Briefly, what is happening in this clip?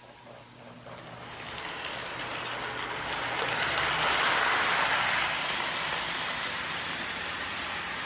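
Lionel O-gauge Trackmobile model's electric motor and the wheels of its two-car train running on three-rail track, a model without any sound system.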